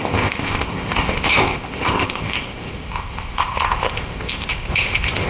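Light, scattered clicks and taps of small plastic parts being handled: the hop-up housing of an airsoft pistol being closed and set down, then a hand rummaging in a plastic screwdriver bit case. The sharpest click comes about four and a half seconds in.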